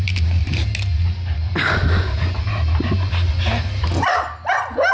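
Small remote-control toy helicopter's rotor buzzing with a steady low hum that cuts off about four seconds in, while a dog gives a few short barks, three in quick succession near the end.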